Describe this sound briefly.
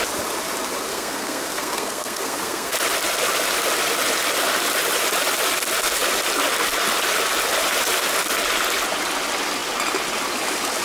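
Shallow river rushing over rocks, a steady flowing hiss whose level shifts abruptly several times.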